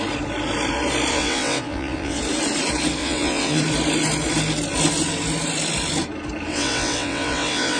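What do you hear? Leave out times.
A gouge cutting spinning Chinese elm on a wood lathe: a steady rasping shear as shavings peel off, with the lathe's steady hum underneath.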